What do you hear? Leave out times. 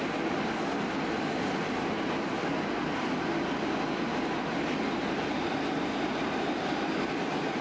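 Stockholm metro train running through a tunnel, heard from inside the passenger car: a steady, loud rumble of wheels on rail and running gear.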